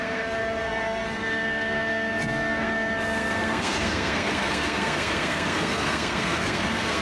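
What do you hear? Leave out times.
A fully automatic horizontal hydraulic baler running: a steady machine hum with several whining tones.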